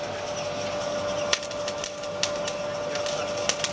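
Coal forge under forced air: the blower runs with a steady whine while the burning coal crackles with scattered sharp snaps as sparks fly.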